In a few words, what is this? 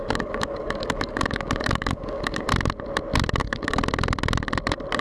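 wind noise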